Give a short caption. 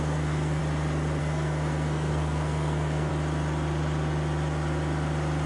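Wood-Mizer LT40 Wide band sawmill running as its band blade saws through a beech cant: a steady engine drone with the cutting noise of the blade.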